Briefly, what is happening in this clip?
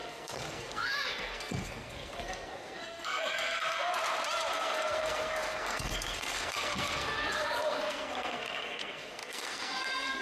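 Badminton rally on an indoor court: players' shoes squeaking on the court floor, sharp racket strikes on the shuttlecock, and low thuds of feet landing.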